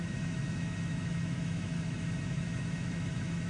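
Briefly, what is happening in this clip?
Steady low hum and hiss on a fire radio channel between transmissions, with no voice.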